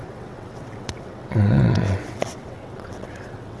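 Mostly quiet room tone, broken about one and a half seconds in by a brief low voiced sound, like a murmured "hmm". A couple of faint clicks come before and after it.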